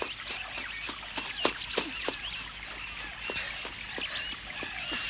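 Birds chirping, with a quick, even patter of running footsteps at about three or four steps a second.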